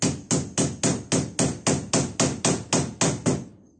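A small 1 to 2 pound hammer driving a tack, struck in quick even blows about four a second. The blows stop a little before the end, with the tack driven home.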